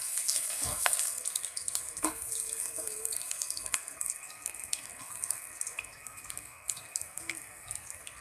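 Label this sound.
frying food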